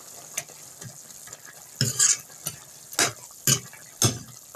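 A ladle stirs chicken curry in an iron kadai: a scrape about two seconds in, then four sharp knocks against the pan about twice a second. Before the stirring there is a faint sizzle from the pan.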